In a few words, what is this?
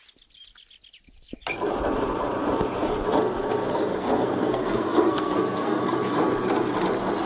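fruit mill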